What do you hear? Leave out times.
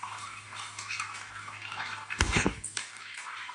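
Thin stream from a bathroom tap splashing into a ceramic sink where a monk parakeet is bathing, over a steady low hum.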